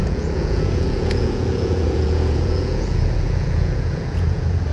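A motor vehicle's engine running steadily as low road traffic, with a higher hum over about the first three seconds.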